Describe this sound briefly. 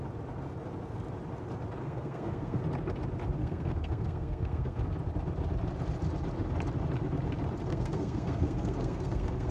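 Automatic car wash heard from inside the car's cabin: water and soap foam sprayed over the windshield and body, with a muffled low rumble from the wash equipment. It grows steadily louder.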